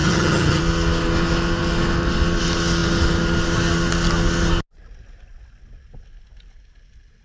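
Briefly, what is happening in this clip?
Outboard motor of a small open skiff running steadily, with wind and rushing water.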